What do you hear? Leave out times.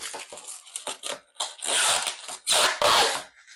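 Protective plastic film being peeled off a clear plastic sheet in a series of pulls, each a loud crackling tear.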